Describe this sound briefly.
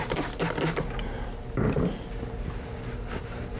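Quick clicks and short hisses of a trigger spray bottle spraying vinyl protectant onto plastic grommet strips.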